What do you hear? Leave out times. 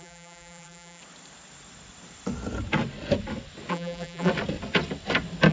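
Fishing reel being cranked to bring in line.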